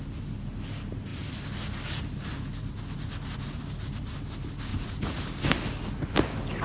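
Soft rubbing and rustling of a hand stroking a cat's fur and scratching under its chin on a nylon sleeping bag, with a few sharper rustles in the last two seconds.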